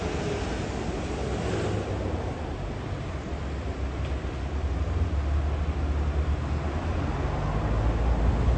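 Road traffic on a busy multi-lane street: a steady low rumble from the engines of cars, vans and light trucks, growing louder about four and a half seconds in as the queued vehicles move off.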